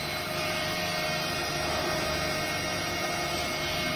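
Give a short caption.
Woodworking machinery running steadily, starting with a four-side sanding machine feeding wooden strips past its sanding rollers.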